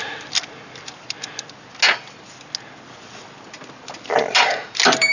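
Sparse metallic clicks and knocks of a socket wrench and extension being fitted onto the water pump bolts in a car's engine bay. One sharp knock comes about one and a half seconds in, and a few more come near the end.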